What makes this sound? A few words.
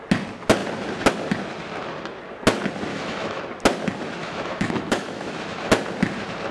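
firework cake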